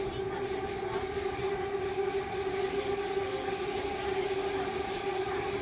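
SkyTrain Canada Line train running through a tunnel, heard from inside the car. A steady motor whine holds at one pitch over the constant rumble of the wheels on the rails.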